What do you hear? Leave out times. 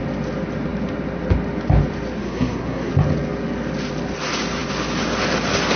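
Clear plastic bag crinkling and rustling as it is handled with bread cubes inside.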